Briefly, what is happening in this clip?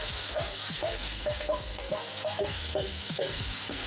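Raw chicken pieces tipped into hot oil and browned onions in a metal kadai.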